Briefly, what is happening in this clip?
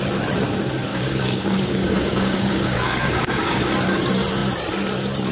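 Engine running steadily.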